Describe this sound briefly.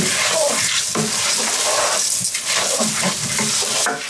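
Risotto rice hitting a hot oiled pan with shallots and sizzling as it toasts, stirred with a wooden spatula whose strokes scrape through the grains.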